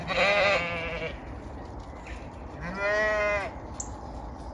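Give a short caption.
Zwartbles ewes bleating.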